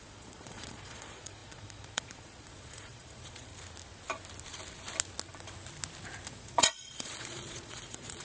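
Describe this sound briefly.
Small kindling fire of thin twigs in a Dakota fire hole crackling with scattered sharp pops, the damp wood drying out as it burns.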